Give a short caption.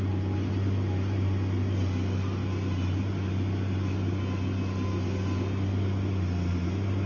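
Dingo compact utility loader's engine running steadily, a loud low drone that swells and eases slightly as the machine works, with no sudden knocks.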